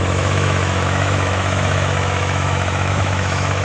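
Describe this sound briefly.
Diesel tractor engines, a New Holland and a Swaraj 855, running steadily under load while pulling disc harrows.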